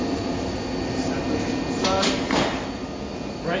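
A single sharp knock about two and a half seconds in, the loudest sound here, as the steel guide-wheel arm of the mobile stretch wrapper is set down on the wooden floor, over a steady background hum.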